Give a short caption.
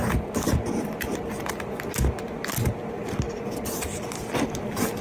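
Comic books being handled and shuffled through in a storage box: light rustling with scattered sharp clicks and taps.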